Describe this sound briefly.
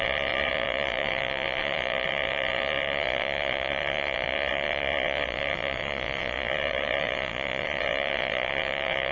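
Powerline noise received on a Kenwood amateur transceiver in AM mode around 50 MHz, heard through the radio's speaker as a harsh, steady buzz with hiss.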